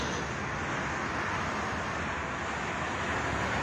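Steady traffic noise from a toll road: the tyres and engines of cars and buses passing at speed blend into a continuous rushing sound.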